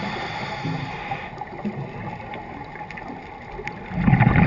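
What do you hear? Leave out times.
A scuba diver's exhalations through the regulator, heard underwater.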